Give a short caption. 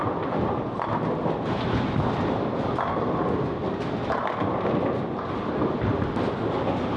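Busy bowling center din: bowling balls rolling down the lanes and pins crashing across many lanes at once, a steady dense clatter with frequent sharp knocks.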